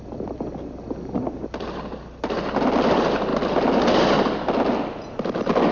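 Battle gunfire on an archival combat film soundtrack: scattered shots at first. About two and a half seconds in comes a louder, denser stretch of firing that lasts about three seconds and then thins out again.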